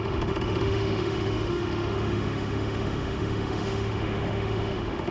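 Motorbike engine running steadily as the bike is ridden along at an even speed, its pitch holding level throughout.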